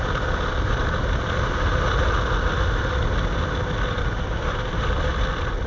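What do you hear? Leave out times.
Yamaha MT-07's parallel-twin engine running at road speed under steady rushing noise.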